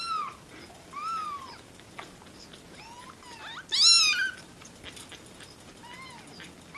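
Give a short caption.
Tiny kittens mewing while being bottle-fed: a string of short, thin, high-pitched mews, each rising and falling, a few of them louder than the rest.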